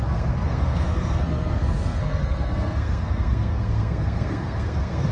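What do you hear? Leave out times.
Freightliner diesel locomotive hauling a container train past at close range: a deep, steady engine drone with the rumble of wheels and wagons.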